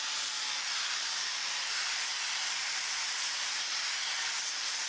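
Angle grinder fitted with a sanding pad, sanding a wooden knife handle: a loud, steady hiss.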